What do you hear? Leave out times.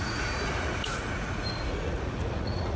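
Skateboard wheels rolling on the concrete of a skatepark bowl.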